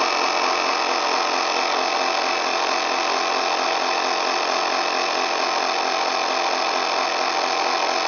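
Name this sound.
air compressor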